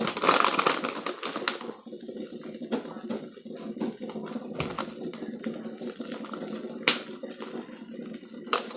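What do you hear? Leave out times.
Omelette frying in a nonstick pan: a soft sizzle with scattered sharp pops, over a steady low hum.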